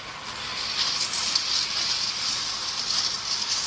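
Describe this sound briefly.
Water-bottling line machinery running: a steady hiss with many light ticks.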